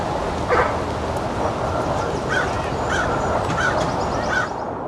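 Domestic fowl honking about six times in short calls over a steady low background rumble; the higher sounds cut off abruptly near the end.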